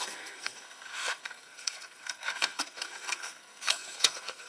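Stiff white cardstock rustling and crinkling as it is handled and folded by hand into a box, with scattered small clicks and one sharp click a little over four seconds in.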